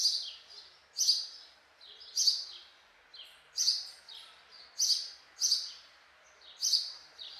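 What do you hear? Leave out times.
House sparrows chirping.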